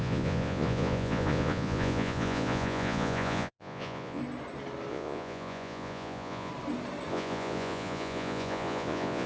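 Steam locomotives running along the track: a dense, steady din of wheels on rails and working engine. The sound breaks off for an instant about three and a half seconds in, where one locomotive clip gives way to another.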